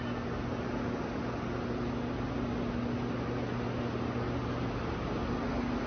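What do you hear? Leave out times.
Rubber-tyred metro train braking into a station.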